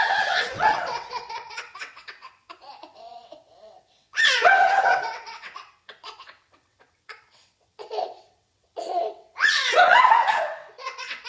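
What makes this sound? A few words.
toddler laughter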